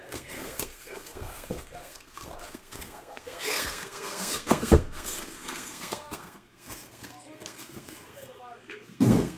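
A sealed cardboard shipping case is opened: a blade slits the packing tape, then the case is handled. Scraping and a tape-and-cardboard tearing noise are punctuated by scattered knocks, a sharper knock about four and a half seconds in and a heavier thump near the end.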